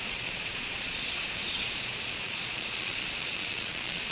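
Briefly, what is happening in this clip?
Steady, high-pitched chorus of tropical insects buzzing without a break, over a soft even hiss.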